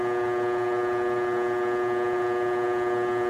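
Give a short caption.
DIY wind tunnel's fan running steadily: a constant hum with an unchanging tone.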